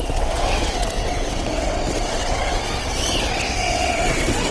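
Brushless electric motor of a VKAR SCTX10 V2 1/10 RC short course truck whining as it drives figure eights through snow, its pitch rising and falling with the throttle over a steady low rumble.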